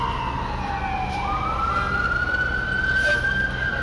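Emergency vehicle siren wailing loudly: one slow sweep that falls in pitch over the first second and a half, then climbs back up.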